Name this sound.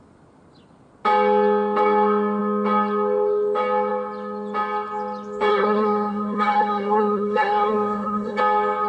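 church bells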